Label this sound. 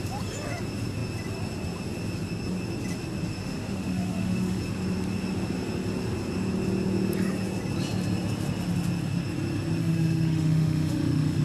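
vehicle engine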